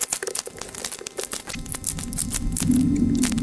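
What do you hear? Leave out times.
Hands squeezing and kneading crumbly cookie dough in a bowl, close up: a string of small crackles, crunches and rustles.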